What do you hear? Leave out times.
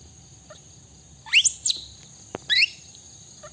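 Baby macaque crying: short, high-pitched pitched cries in quick runs of three to five, mixed with sharp shrill squeals, coming again and again with short pauses between.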